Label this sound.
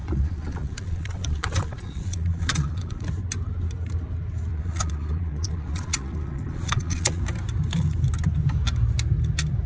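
ratchet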